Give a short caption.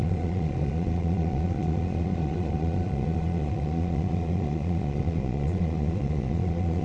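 Cabin noise of a Boeing 777-300ER in its climb after takeoff, heard inside the cabin beside the wing: its GE90 turbofan engines give a steady, loud rumble with faint whining tones above it.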